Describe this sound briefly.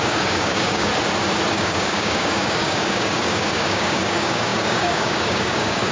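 A steady, even rushing noise that holds at one level throughout, with no distinct events.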